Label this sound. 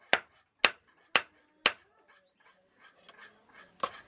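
hammer on anvil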